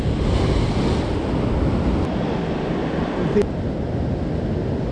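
Sea surf breaking against the rocks of a breakwater, with wind buffeting the microphone; a wave crashes and splashes about half a second in. A single sharp click comes a little past three and a half seconds.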